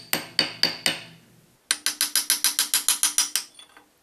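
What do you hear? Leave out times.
Flat steel bar rattling and knocking inside the square hole of a rusty cast-iron vise body.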